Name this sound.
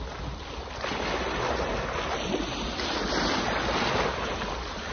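water waves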